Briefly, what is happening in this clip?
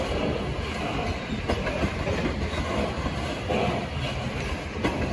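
Freight train of ethanol tank cars rolling past: a steady rumble of steel wheels on rail, with a few sharp clicks of the wheels.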